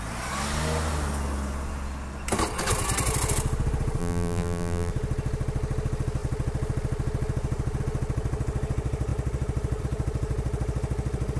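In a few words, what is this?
scooter engine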